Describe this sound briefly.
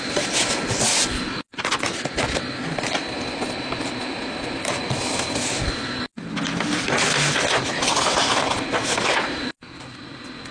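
Handling noises of crafting: rustling and light taps and clicks as a glitter heat-transfer vinyl sheet and the fabric bag are smoothed and positioned by hand. They come in several short stretches that cut off suddenly.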